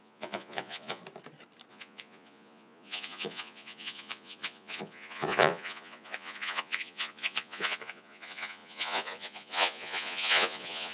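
A trading-card pack wrapper crinkling and being torn open, with the cards rustling as they are handled. The crackle is sparse at first and becomes dense from about two and a half seconds in.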